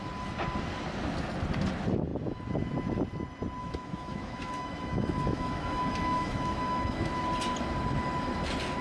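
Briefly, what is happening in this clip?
Tatra T3 tram running past, its wheels rumbling and knocking irregularly over rail joints and track work.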